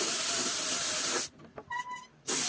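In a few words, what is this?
spray gun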